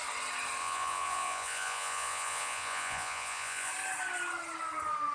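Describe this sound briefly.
Handheld electric plunge router running at speed while cutting a decorative groove in a wooden bed panel, a steady high whine with hiss.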